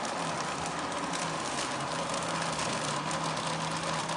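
Countertop electric blender running at a steady speed, grinding soaked pigeon peas with water into a slurry: a loud, even motor noise with a steady low hum.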